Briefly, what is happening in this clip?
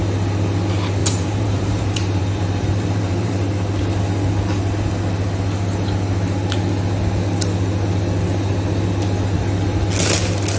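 A steady low hum, as from a running motor or appliance, with a few faint rustles and clicks at intervals.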